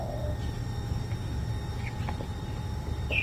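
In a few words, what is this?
bird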